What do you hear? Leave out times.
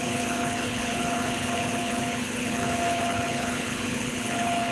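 JETiger high-pressure-coolant-driven turbine spindle running in a Haas VF-3SS mill with high-pressure coolant spraying: a steady, even whine with a few fixed pitches over a hiss.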